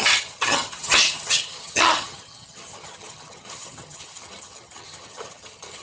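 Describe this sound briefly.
Training sticks striking each other in a partner stick-fighting drill.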